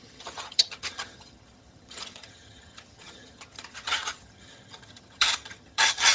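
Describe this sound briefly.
Handling sounds from cleaning an old electric motor's lead wires with a rag.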